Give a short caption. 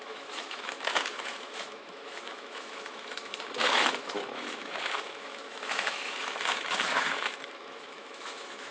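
Paper-and-cellophane wrapping of a firecracker brick crinkling and tearing as it is pulled off by hand, in irregular bursts.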